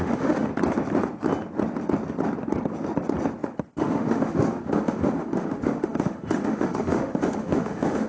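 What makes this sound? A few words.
drum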